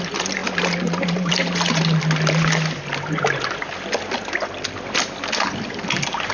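Water splashing and trickling around wooden rowing boats, with many short sharp splashes. A low steady hum runs through the first half and stops a little past the middle.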